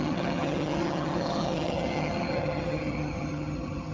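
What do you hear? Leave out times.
Road traffic passing on a snow-covered street.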